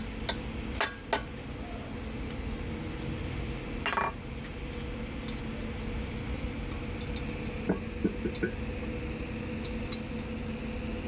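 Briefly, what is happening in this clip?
Steel hand tools clinking against a Tata truck differential carrier as a spanner and hammer work the crown wheel bearing adjuster: scattered sharp metallic clinks.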